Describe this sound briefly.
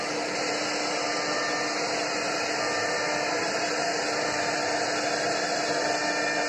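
CNC wood router's spindle running with its bit cutting into a solid wood slab: a steady whine over an even high hiss.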